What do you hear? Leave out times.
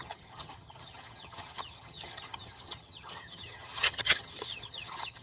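Footsteps of people and a cow scuffing and crunching over dry, twig-strewn ground, with birds chirping in the background.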